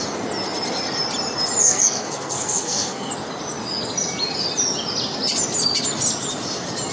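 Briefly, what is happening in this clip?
Small garden songbirds chirping and singing, many short high chirps and trills one after another over steady outdoor background noise.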